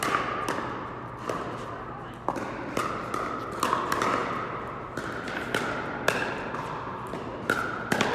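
Pickleball paddles striking a hard plastic pickleball in a rally: a dozen or so sharp, hollow pops at irregular spacing, each ringing briefly.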